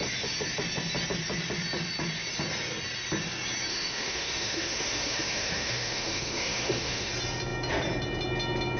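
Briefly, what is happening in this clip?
Freight train of covered hopper cars rolling past an ex-Rock Island EMD GP18 diesel locomotive, its wheels squealing with several steady high tones over the steady rumble of the cars.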